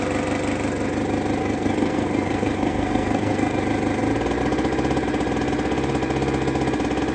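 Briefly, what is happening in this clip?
PD-10 single-cylinder two-stroke starting engine running steadily.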